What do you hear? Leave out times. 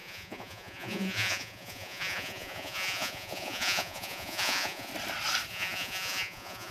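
Small plastic tricycle wheels rolling and scraping over gritty concrete, with irregular crackling scuffs.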